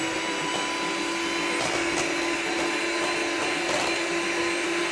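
Electric hand mixer running at a steady speed with an even whirring hum, its beaters whisking a cream cheese and white chocolate mixture in a stainless steel bowl. A few light clicks sound over the motor.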